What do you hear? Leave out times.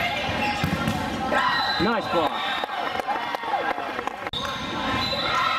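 Indoor volleyball match: the ball being hit and players moving on the hard court, with voices from players and spectators, all echoing in a large hall.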